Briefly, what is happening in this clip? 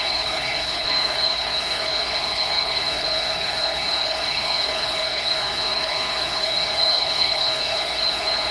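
Vintage Armstrong gas furnace running with its panel off: the inducer motor whines steadily with a high tone while the gas burner fires.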